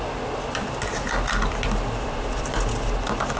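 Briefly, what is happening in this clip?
Sharp plastic clicks and taps from a small clear plastic tub and its snap-on lid being handled and pressed shut.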